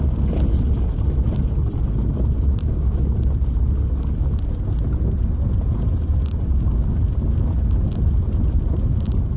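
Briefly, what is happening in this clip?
Car driving slowly on a gravel road, heard from inside the cabin: a steady low rumble of tyres and engine, with scattered clicks and ticks from loose stones under the wheels.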